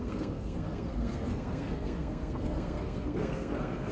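Steady low rumble of wheeled suitcases rolling over a terminal floor, mixed with footsteps.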